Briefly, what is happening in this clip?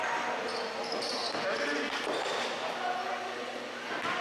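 Indistinct voices echoing in a gymnasium.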